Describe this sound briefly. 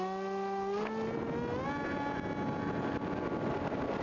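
Multiplex EasyStar RC plane's electric motor and pusher propeller whining under throttle, with heavy wind rush on the onboard microphone.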